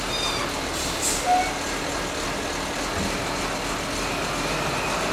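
Diesel engines of a wheel loader and a dump truck running steadily while the loader moves, with a brief hiss about a second in.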